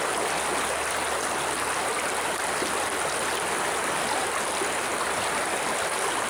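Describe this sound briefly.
Shallow river running steadily over a stony bed: an even rushing of water that does not change.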